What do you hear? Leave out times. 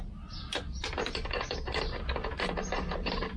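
Socket ratchet clicking in quick runs, with small metal clinks, as the gearbox end plate nuts are undone; the clicking pauses briefly a few times.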